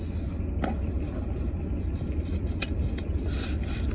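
Steady low rumble of a car's cabin, engine and running noise heard from inside, with two light clicks about one and three seconds in.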